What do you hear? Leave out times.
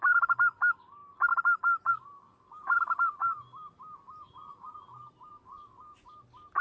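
Female zebra dove (perkutut) calling.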